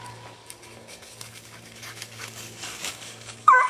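Hunting dog barking: the ringing tail of one bark at the start, a spell of rustling in between, then one loud bark near the end.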